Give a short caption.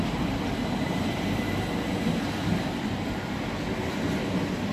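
Stockholm metro train running past.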